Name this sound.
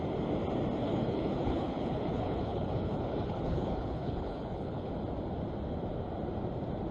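ocean waves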